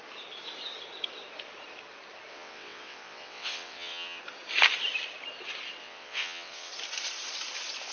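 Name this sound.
bird call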